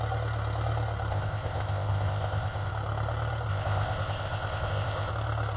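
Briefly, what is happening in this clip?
Mahindra Arjun Novo 605 DI-i tractor's diesel engine running steadily as it pulls a seed drill through ploughed soil.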